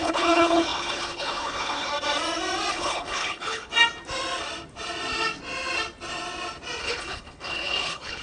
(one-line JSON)
{"title": "bonifazius, bürknerstr. - kaputte geige, mädchen spielt", "date": "2008-11-18 18:00:00", "description": "18.11.2008 19:48 kaputte geige, bogen ohne kolophonium, mädchen spielt / broken violin, no colophony for bow, little girl playing", "latitude": "52.49", "longitude": "13.43", "altitude": "50", "timezone": "Europe/Berlin"}